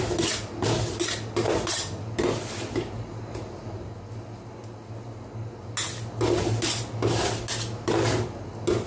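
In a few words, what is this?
spatula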